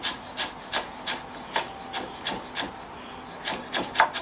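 Kitchen knife dicing carrot on a wooden chopping board: an uneven run of about a dozen sharp chops, roughly three a second.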